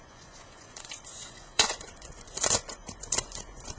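Baseball card pack wrapper being torn open and crinkled: a sharp tear just under two seconds in, then a few shorter crinkles about a second later.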